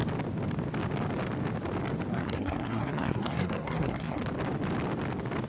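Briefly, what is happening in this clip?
Heavy wind buffeting on the microphone over the continuous rumble of road traffic and vehicle engines, as if filmed from a moving motorcycle; no horn sounds.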